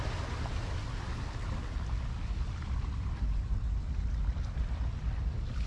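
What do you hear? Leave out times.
Tyres of a Tesla Model Y swishing through standing water as the electric car rolls slowly past.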